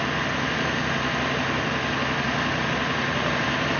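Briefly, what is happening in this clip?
Fire truck engine running steadily, a constant drone with a steady whine over it.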